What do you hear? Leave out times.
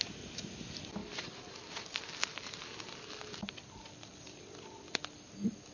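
Wood fire and glowing embers crackling quietly, with scattered small pops and snaps over a faint hiss.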